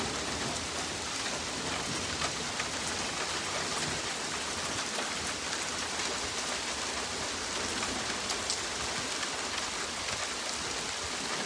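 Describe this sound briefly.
Steady rain falling on pavement and lawns, an even hiss throughout.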